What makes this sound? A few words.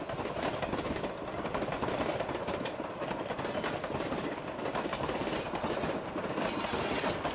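train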